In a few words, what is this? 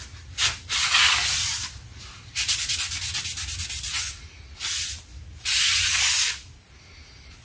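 rag rubbing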